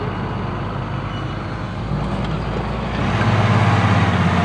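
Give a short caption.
Massey Ferguson 7715 Dyna VT tractor's diesel engine running steadily while working a reversible plough.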